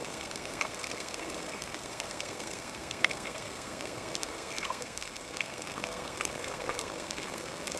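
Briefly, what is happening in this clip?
Underwater sound picked up by a submerged camera over a coral reef: a steady hiss of water dotted with many small crackles and clicks.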